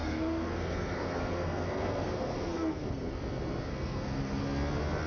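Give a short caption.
Motorcycle engine on a racetrack, heard from a camera mounted on the bike, its pitch rising and falling several times as the rider accelerates and backs off through corners.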